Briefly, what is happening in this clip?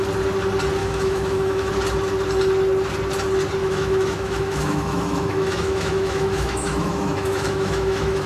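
Electric drain-cleaning spiral machine running in forward rotation, a steady motor hum with the spinning spiral cable rattling as it is worked against a blockage in the pipe.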